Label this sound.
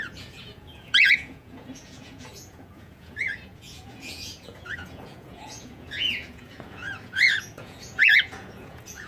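cockatiel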